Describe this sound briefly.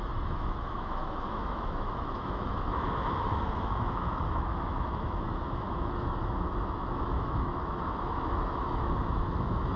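Steady riding noise from a bicycle moving through city streets: rushing wind on the microphone and tyre hiss on wet pavement.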